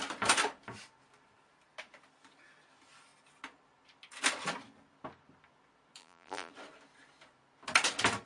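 A cat jumping up against a computer tower case, its claws scrabbling and knocking on the panel in three quick bursts about four seconds apart, with a few lighter taps in between.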